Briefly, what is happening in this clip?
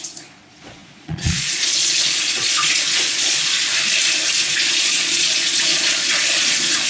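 Kitchen tap running into a sink while hands are washed under the stream.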